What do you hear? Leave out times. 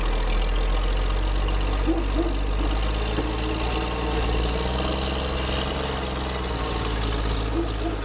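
Wheel loader's diesel engine working under load while clearing deep snow.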